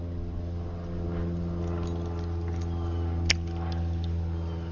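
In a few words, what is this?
boat motor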